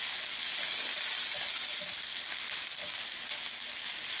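Sliced red and green bell peppers and onions sizzling steadily in olive oil in a grill pan, with a few light clicks of metal tongs moving them.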